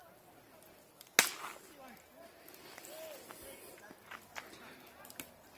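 Mostly quiet outdoor sound with one sharp crack about a second in, followed by a few faint scattered ticks.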